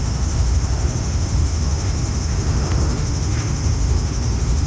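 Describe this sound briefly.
Steady, high-pitched drone of insects singing.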